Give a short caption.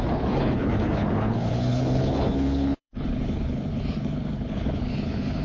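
Small outboard motor pushing an inflatable dinghy under way, running steadily with wind and water noise over it.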